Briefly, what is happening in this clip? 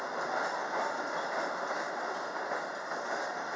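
MBTA Blue Line subway train (Siemens 0700-series cars) rolling into an underground station, its wheels rumbling on the rails.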